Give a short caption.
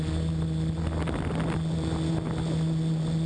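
MikroKopter multirotor drone's electric motors and propellers humming loudly and steadily in flight.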